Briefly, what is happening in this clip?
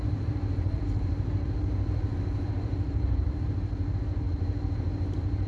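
A passenger ferry's engines running underway: a steady low rumble with a constant drone above it.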